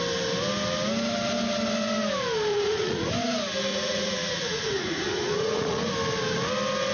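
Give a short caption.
Radio-controlled car's motor heard from on board, its pitch rising and falling again and again as the car accelerates and slows, over steady running noise.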